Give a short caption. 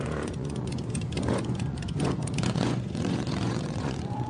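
A group of big touring motorcycles pulling away one after another, their engines roaring and revving as they pass.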